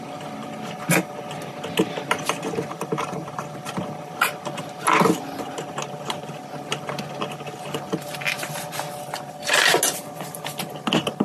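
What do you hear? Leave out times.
Irregular small clicks and knocks of a lawnmower recoil starter's plastic pulley and housing being handled while the pull cord is threaded through.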